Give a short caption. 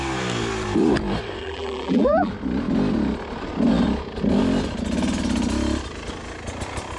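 Beta 250 two-stroke enduro motorcycle engine under riding, revving up and falling back over and over as the throttle is worked.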